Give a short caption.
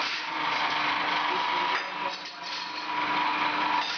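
Roller straightening machine of a sheet-metal cut-to-length line running as a metal strip is drawn through its rollers.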